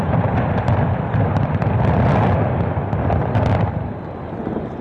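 A large arena collapsing in a demolition implosion: a continuous heavy rumble of the falling structure with a few sharp cracks on top, fading away over the last second or so.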